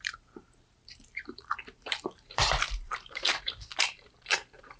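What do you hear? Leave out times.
Close-miked chewing and wet mouth clicks of someone eating soft dumplings, quiet and irregular.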